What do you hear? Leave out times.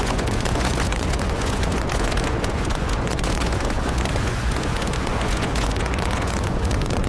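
Wind rushing and buffeting on the microphone of a camera riding on a moving dirt bike.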